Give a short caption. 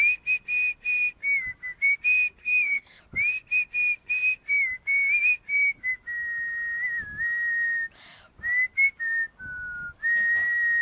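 A person whistling a tune with the lips, close into a wired earphone microphone.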